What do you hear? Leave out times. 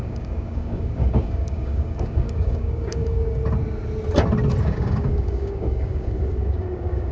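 Seibu 2000 series electric train car running: a steady low rumble of wheels on rail with scattered sharp clicks, heard from directly above the line breaker under the floor.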